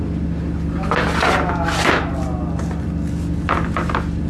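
A steel long sword sliding home into its wooden scabbard: a brief scrape and three sharp knocks, the last the loudest, as the crossguard meets the scabbard mouth. Then a few lighter knocks as the sheathed sword is laid down.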